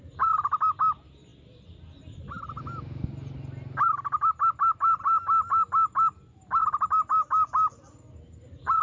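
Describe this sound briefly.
Female zebra dove (perkutut) lure call.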